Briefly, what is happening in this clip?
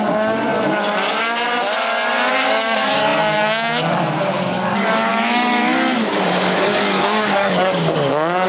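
Rallycross cars racing on a gravel track, their engines revving hard and the pitch climbing and dropping over and over through gear changes and corners.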